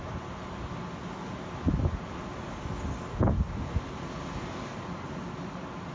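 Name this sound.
wind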